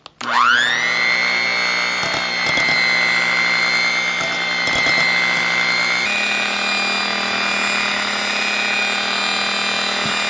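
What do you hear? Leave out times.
Electric hand mixer whipping egg whites and sugar into a stiff meringue in a glass bowl.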